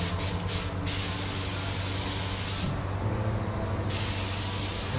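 Paint spray gun hissing with compressed air: a few short trigger bursts, then a long continuous hiss that breaks off for about a second near the middle and resumes. A steady hum runs underneath.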